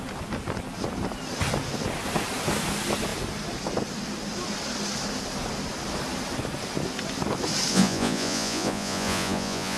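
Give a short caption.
Storm wind buffeting the microphone over heavy seas breaking and churning, in a run of clips that cut abruptly from one to the next.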